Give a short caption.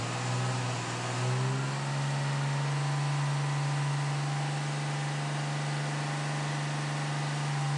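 Ford 200 straight-six engine idling.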